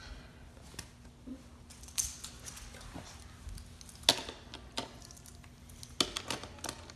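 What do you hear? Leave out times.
Small plastic toy trains being handled and clicked onto a plastic toy track: irregular sharp clicks and knocks.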